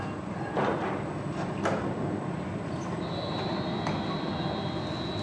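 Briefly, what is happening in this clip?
Steady roar of a glass studio's gas-fired furnaces and burner.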